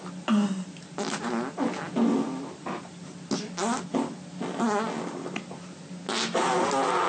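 Armpit farts: a hand pumped against an armpit makes a series of short fart noises, then a longer, louder one about six seconds in.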